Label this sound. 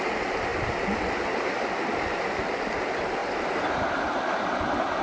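creek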